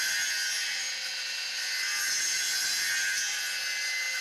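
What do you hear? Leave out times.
Circular saw blade of a homemade copying machine running steadily and cutting through a pine board. It makes an even high whine over a hiss of sawing.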